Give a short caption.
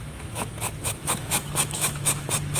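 Squash being grated on a handheld metal grater.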